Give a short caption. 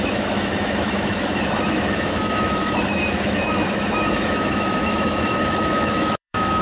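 Laser cutting machine running.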